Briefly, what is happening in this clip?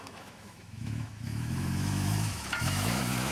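BMW R 1200 GS boxer-twin motorcycle engine revving in repeated surges, the pitch climbing and dropping as the throttle is worked while the bike slides through loose dirt. A rushing hiss sits over the engine during the later surges.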